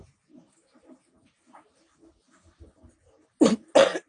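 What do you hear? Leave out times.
A person coughing.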